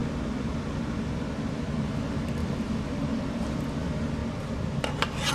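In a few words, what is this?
spatula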